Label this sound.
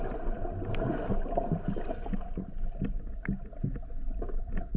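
underwater water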